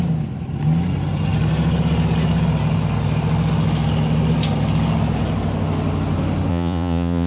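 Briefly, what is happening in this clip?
Engine of a 4x4 off-road vehicle running under load.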